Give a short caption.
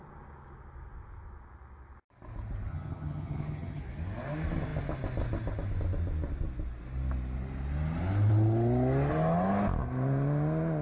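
Performance cars accelerating hard away one after another, engines climbing in pitch and dropping back at each upshift, several gear changes per car. The sound comes in three separate passes, each breaking off abruptly.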